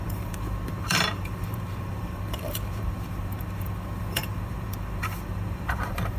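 Small metallic clicks of steel tweezers and watch parts being handled, with one sharp clack and a brief ring about a second in, then a few faint ticks and taps.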